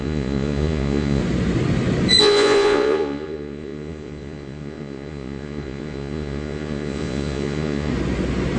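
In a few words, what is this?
train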